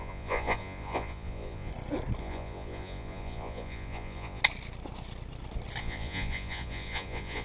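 Scattered clicks and rustles of gear being handled close to the microphone, with one sharp, much louder click about halfway through and a quick run of clicks near the end.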